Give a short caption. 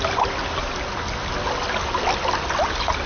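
Steady rush of a stream running high after rain.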